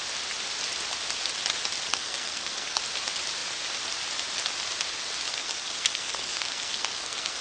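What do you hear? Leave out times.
Steady rain falling on leaves and the forest floor, an even hiss with many individual drops ticking throughout.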